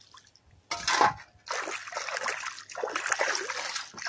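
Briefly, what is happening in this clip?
Water in an azolla bed being splashed and swished by hand to spread the floating azolla.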